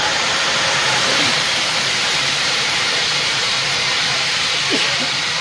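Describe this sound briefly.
Drop tower ride with its rider ring at the top: a steady hissing noise.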